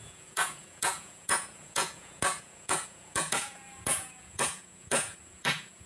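About eleven sharp strikes of a metal tool head on a wooden pole frame, evenly paced at about two a second, each with a short ring, as the joint between a crossbar and a corner post is hammered.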